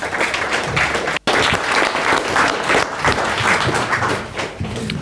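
Audience applauding: many people clapping together, dying away near the end.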